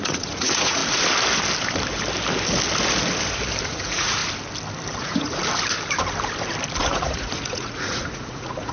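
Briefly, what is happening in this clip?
Kayak paddle blades dipping and splashing in calm river water.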